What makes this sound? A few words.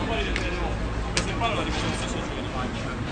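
whistle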